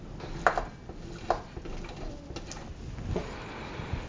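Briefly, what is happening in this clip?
Scattered light clicks and taps of kitchen handling as a block of vegan cheese is grated on a metal box grater over a plate and crumbled by hand.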